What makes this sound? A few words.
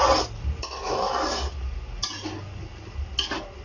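wok stirring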